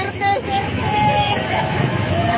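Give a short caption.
Many people shouting and calling out over the low rumble of motorcycle engines.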